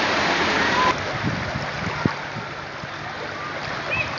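Floodwater rushing and churning through a flooded street. The rush drops suddenly to a softer wash about a second in, with a few faint short chirps over it.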